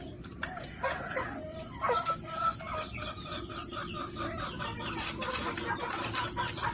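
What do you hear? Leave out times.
Kelso gamefowl chickens clucking, with a rooster crowing.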